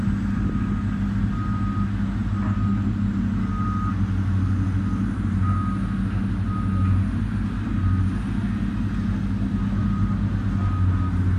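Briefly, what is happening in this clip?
Heavy demolition machinery running steadily at a low, even hum, with a backup alarm beeping on and off over the first two-thirds or so.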